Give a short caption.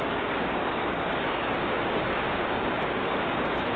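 Loud, steady, unbroken rush of water.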